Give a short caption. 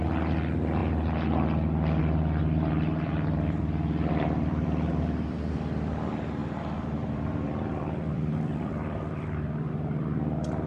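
Cessna 152 light plane flying overhead, its four-cylinder piston engine and propeller droning steadily.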